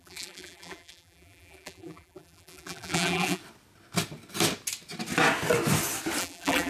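Box cutter slicing through the packing tape on a cardboard shipping box in short scraping strokes, then a sharp snap as the box is opened and a rustle of paper.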